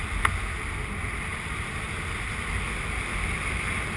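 Airflow buffeting the microphone of a paraglider pilot's camera in flight: steady wind noise with a low rumble, and one brief click about half a second in.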